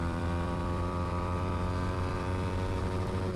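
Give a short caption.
Yamaha R15M's 155 cc single-cylinder engine through an aftermarket SC Project full-system exhaust, accelerating hard.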